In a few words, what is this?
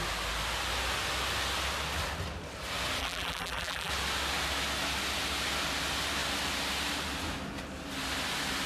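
concrete pump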